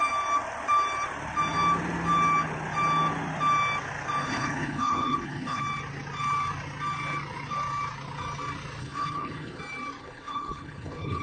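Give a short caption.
Vehicle reversing alarm beeping at an even pace as a large vehicle backs up, with its engine running underneath.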